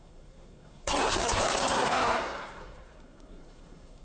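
Several .22 sport pistols fired almost together by a line of shooters: a tight cluster of sharp cracks lasting about a second, starting about a second in. The hall's echo then dies away over the next second.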